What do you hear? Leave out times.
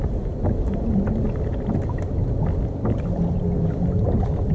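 Wind buffeting the microphone on a fishing kayak out on open water, a loud steady rumble, with a low hum underneath that wavers up and down in pitch.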